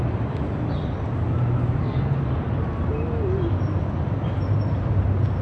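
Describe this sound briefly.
Outdoor ambience.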